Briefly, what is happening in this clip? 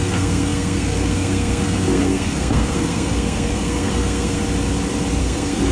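NV5000 vertical machining center drilling bolt holes in bent steel cable-band parts: a steady spindle hum over the hiss of coolant spray.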